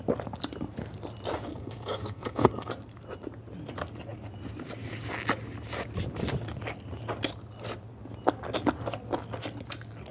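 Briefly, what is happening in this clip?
Close-miked eating sounds: chewing chicken curry and rice, with a steady irregular run of quick wet mouth clicks and smacks.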